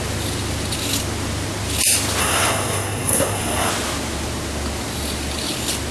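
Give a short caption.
Scissors snipping through the sewn layers of cotton fabric at a placemat's corners, trimming away the seam allowance. The snips are short and sharp, about five in all, spread out.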